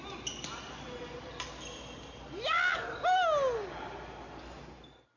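Badminton rally: about four sharp racket strikes on the shuttlecock in the first half, some with a short ringing ping. Then two loud voice cries, the first rising in pitch and the second falling, before the sound cuts out abruptly near the end.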